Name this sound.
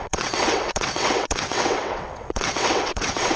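pistol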